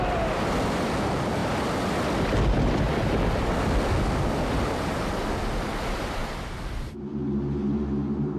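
A loud, steady rushing noise with no clear pitch. About seven seconds in it cuts off suddenly and gives way to a low held drone of a few sustained notes.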